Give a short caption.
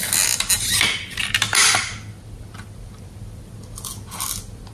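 Tiny plastic beads and confetti rattling as they are shaken and poured out of a plastic toy case into a plastic tray, in a series of short bursts with a few sharp plastic clicks from the case.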